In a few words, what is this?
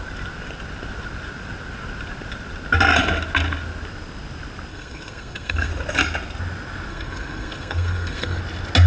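BMX bike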